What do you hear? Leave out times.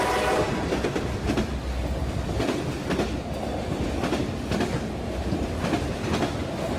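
Freight train passing through a grade crossing.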